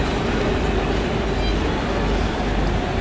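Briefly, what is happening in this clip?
Violin and double bass bowed in a free, noisy improvisation.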